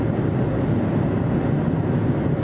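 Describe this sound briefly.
Steady cabin noise inside a passenger aircraft on final approach to land: engine and rushing-air noise, an even low rumble throughout.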